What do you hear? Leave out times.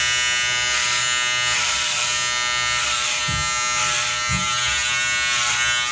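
Electric hair clippers buzzing steadily as they cut hair at the back of a man's neck.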